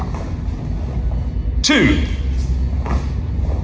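A man calls out a sharp count, "two", about two seconds in, over a steady low hum in a large room. Around it are a few faint scuffs of bare feet and uniforms on the floor mats as two people step forward and block.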